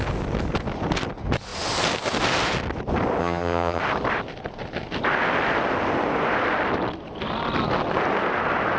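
Wind rushing over the camera microphone under an open tandem parachute canopy, a rough noise that surges and dips several times.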